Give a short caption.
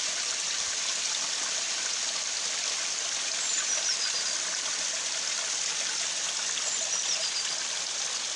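Small garden stream trickling over low stone cascades: a steady, even rush of running water.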